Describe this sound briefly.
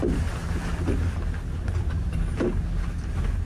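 Steady low rumble of a moving gondola cabin riding along its haul rope, with scattered light clicks and knocks.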